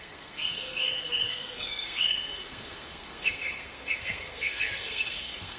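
Woodland songbirds singing in the spring chorus: short, quick phrases of high notes in two bursts, about a second apart, over a steady faint background hiss.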